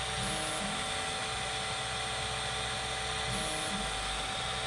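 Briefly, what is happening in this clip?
Formbot Troodon CoreXY 3D printer printing.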